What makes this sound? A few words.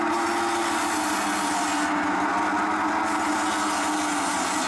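circular saw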